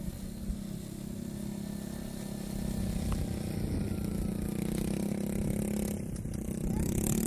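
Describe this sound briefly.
Small engine of a child's quad bike running steadily as it rides over sand.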